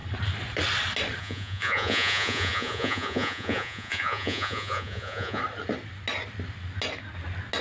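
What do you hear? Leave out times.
Metal ladle stirring ripe mango curry in an iron kadai, with frequent clicks and scrapes of the ladle against the pan over the sizzle of the simmering gravy.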